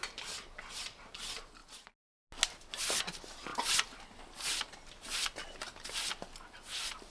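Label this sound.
curry comb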